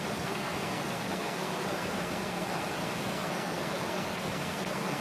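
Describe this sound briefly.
Steady running-water sound like a flowing stream: an even, unbroken rush with a low hum beneath it that does not change throughout.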